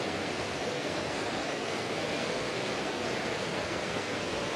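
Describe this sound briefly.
Mountain stream running high, rushing over boulders and small cascades in a steady roar of water.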